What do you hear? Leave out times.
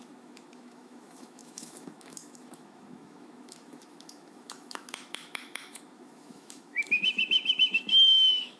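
Pet black-capped lory clicking.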